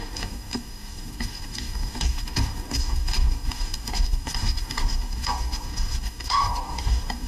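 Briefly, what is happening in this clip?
Screwdriver work on a mobility scooter DC motor while new brushes are fitted.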